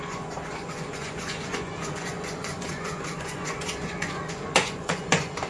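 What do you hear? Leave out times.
A spoon beating gram-flour batter in a plastic bowl, a rapid, even tapping of the spoon against the bowl with wet slaps of batter, as the batter is beaten until fluffy.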